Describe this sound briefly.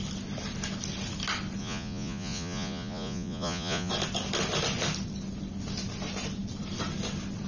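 Dried cow dung being crumbled and pulled apart by hand.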